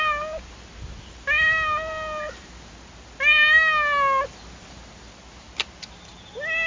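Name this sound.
cat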